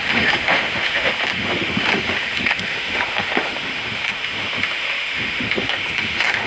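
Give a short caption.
Irregular crunching and sharp crackles of crusted snow being walked on, a dense run of small clicks.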